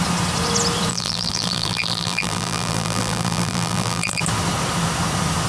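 A songbird singing a short phrase of quick descending notes that runs into a trill, then single sharp chirps and a quick group of three about halfway through. A steady low hum runs underneath.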